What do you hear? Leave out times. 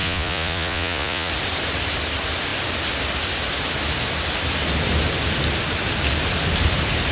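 Heavy rain falling steadily.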